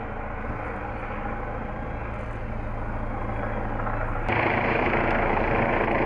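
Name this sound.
vehicle engine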